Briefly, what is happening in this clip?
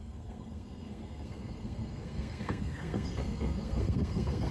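Narrow-gauge steam locomotive moving slowly along the platform, steam hissing from its cylinder drain cocks over the rumble of its wheels on the rails. The sound swells as it draws near.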